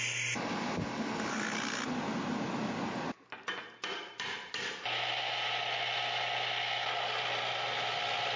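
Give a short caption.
Metal shop work on small stainless parts: a few light metal clicks.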